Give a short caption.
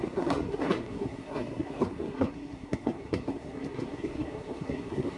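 Passenger train coach running on the rails, heard from its open doorway: a steady rumble of the wheels with irregular clickety-clack knocks as they pass over rail joints.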